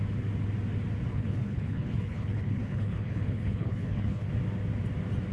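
Cabin noise of a Fokker 50 twin turboprop airliner in flight: the steady low drone of its propellers and engines, with a thin steady whine above it.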